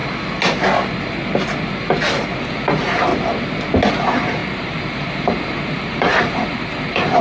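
Wooden spoon stirring a thick cream sauce in a frying pan, knocking and scraping against the pan in irregular taps.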